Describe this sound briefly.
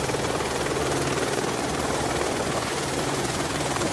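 Small helicopter hovering low overhead, its rotor and engine running steadily.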